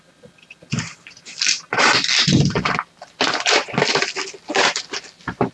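Trading cards and their packaging being handled and shifted by hand: a run of irregular crinkling and rustling that starts about half a second in.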